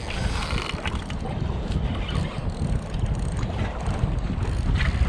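Wind buffeting the microphone, with the spinning reel working under a hooked fish's pull heard faintly at moments.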